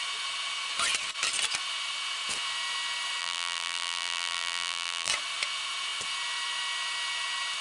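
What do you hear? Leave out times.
TIG welding arc on a steel suspension bracket.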